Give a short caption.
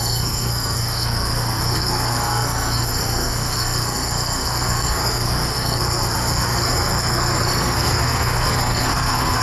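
Late-summer evening insect chorus.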